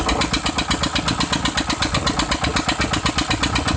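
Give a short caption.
Single-cylinder stationary diesel engine running steadily with an even, rapid beat, belt-driving a gearbox and an irrigation water pump that is delivering water.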